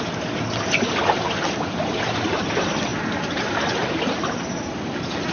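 Water running and trickling in a steady stream, with scattered small splashes or ticks and a faint steady high-pitched whine throughout.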